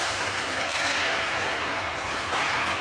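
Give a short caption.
Ice hockey play on a rink: about four sharp knocks of sticks and puck.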